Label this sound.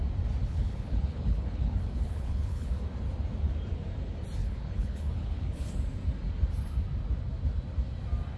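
freight train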